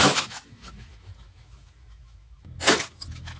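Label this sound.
gunshot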